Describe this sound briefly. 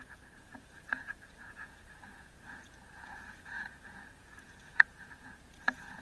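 Fishing net being hauled in by hand.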